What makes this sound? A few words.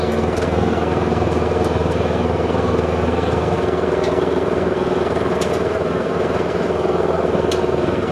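engine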